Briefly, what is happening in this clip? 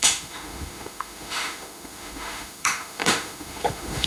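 Sharp clicks and small snaps from hands handling and manipulating a person's wrist during a massage.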